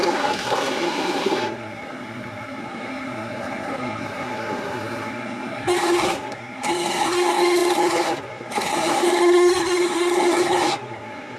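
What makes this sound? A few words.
wood lathe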